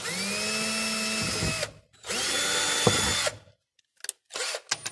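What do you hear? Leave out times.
Handheld electric drill boring a hole, starting with a thin bit, through a white plastic vending-machine base plate.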